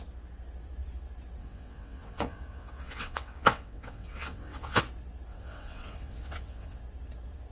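Short, light plastic clicks and taps as pastel highlighter pens are handled in their clear plastic case and one is pulled out; about eight clicks, scattered, the sharpest about three seconds in.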